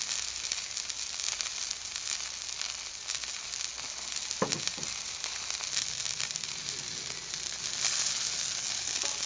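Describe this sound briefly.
Elk steak sizzling in a hot, oiled enamelled frying pan.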